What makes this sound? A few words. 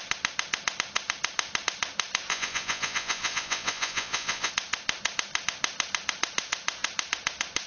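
Tesla coil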